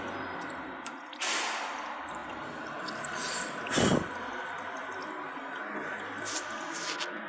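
Coolant splashing and washing over an aluminium mold on a CNC engraving machine's table, a steady watery noise with a brief louder hiss about one and a half seconds in and a short, louder splash or knock about four seconds in.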